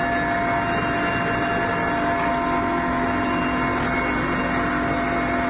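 Loud, steady engine drone with a constant hum, unbroken throughout.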